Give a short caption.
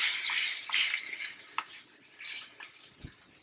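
Spatula and frying pan clattering as a cooked quesadilla is lifted off the hot, buttered pan.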